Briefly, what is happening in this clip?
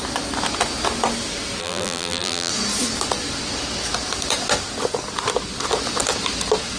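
Small screwdriver and fingers working a circuit board out of a plastic diffuser housing: scattered light clicks and taps of metal on screws and plastic.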